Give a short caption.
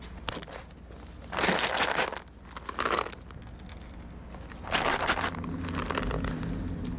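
A plastic tub of dry cat treats shaken and rattled in several short bursts as treats are shaken out onto a wooden bench.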